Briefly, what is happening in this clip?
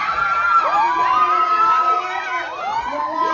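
A group of children shouting and cheering together, many high voices overlapping.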